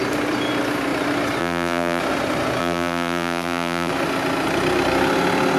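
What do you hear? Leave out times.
Off-road Suzuki Samurai's engine running at low revs as it crawls through a trial section, with a steady whine over it.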